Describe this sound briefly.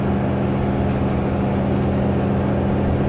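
Mercedes-Benz O530 Citaro city bus heard from inside the cabin while under way.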